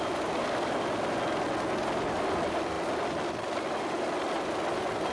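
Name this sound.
helicopter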